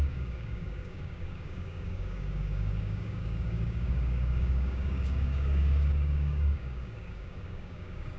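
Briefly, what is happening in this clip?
Volvo B5LH hybrid double-decker bus on the move, heard from inside the passenger cabin.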